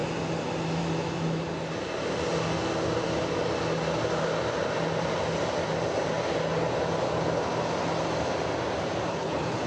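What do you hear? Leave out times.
Airbus A340-300's four CFM56 jet engines running at taxi power.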